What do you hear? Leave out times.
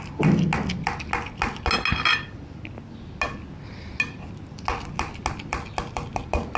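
A kitchen knife cutting through a set semolina pudding, its blade clicking against the bottom of a glass baking dish in quick runs of small clinks.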